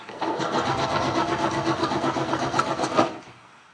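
Domestic sewing machine stitching steadily in free-motion quilting, run with the foot pedal held fully down and the speed control set at about half. It starts about half a second in and stops shortly before the end.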